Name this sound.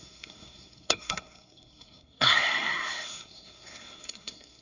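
plastic bag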